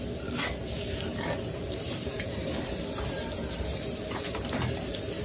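Water spraying steadily from a hose nozzle onto pigs and the wet pen floor, with a few short pig grunts and squeals mixed in.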